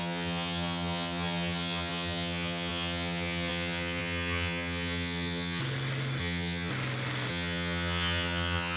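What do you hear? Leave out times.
Turbocharged diesel tractor engines running flat out in a tractor pull. First a red International Harvester tractor pulls the weight sled under full load.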